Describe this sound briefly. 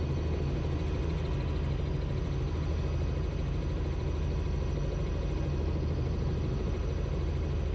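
Helicopter in cruising flight heard from inside the cabin: steady, loud engine and rotor noise that does not change.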